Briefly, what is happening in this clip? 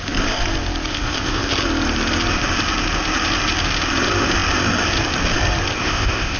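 Dirt bike engine running under changing throttle, its pitch rising and falling, as the bike is raced over a rough, rocky dirt trail. Wind on the microphone and occasional knocks from the bike hitting bumps.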